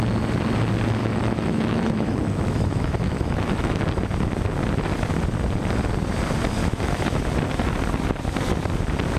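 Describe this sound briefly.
DJI F550 hexacopter's electric motors and propellers running steadily, recorded close up on the aircraft itself, with wind rushing over the microphone. Its low hum shifts in pitch now and then.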